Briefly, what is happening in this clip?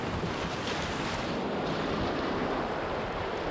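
Rushing river rapids heard from inside an open canoe running them: a steady roar of whitewater and waves breaking around the hull, with wind on the microphone.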